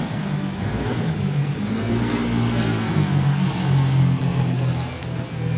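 Low, steady engine hum that grows louder about three and a half seconds in and eases off near the end.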